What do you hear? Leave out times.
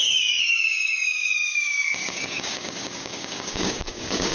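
Fireworks going off: rapid bangs and dense crackling from bursting shells.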